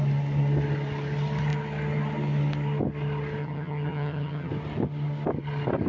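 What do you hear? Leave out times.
A passenger boat's motor running at a steady cruise, a low even hum, with water rushing and splashing along the hull.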